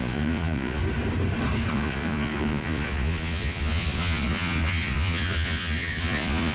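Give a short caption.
Freight train of railway tank cars rolling past close by. The wheels rumble steadily on the rails and clack over the rail joints.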